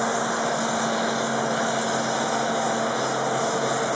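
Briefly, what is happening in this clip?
Claas Jaguar self-propelled forage harvester chopping maize at working speed: a loud, steady machine drone with a constant pitched hum.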